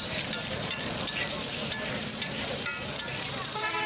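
Halved boiled eggs sizzling on a hot flat iron griddle as liquid is squirted onto them from a squeeze bottle, with a steady hiss and scattered crackles.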